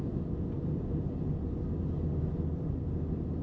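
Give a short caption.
Steady cabin noise of an Airbus A320 in cruise, heard inside the cabin: an even, low rumble of the engines and the airflow past the fuselage.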